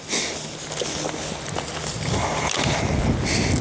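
Footsteps and rustling, with one sharp snap about two-thirds of the way through: long-handled loppers cutting back a branch of a young cherry tree.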